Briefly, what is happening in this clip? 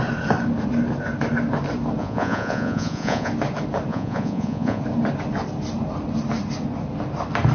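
A small knife slicing through rolled filo pastry rolls in a metal baking tray: faint crackly scratching of the layered pastry sheets, with scattered light clicks.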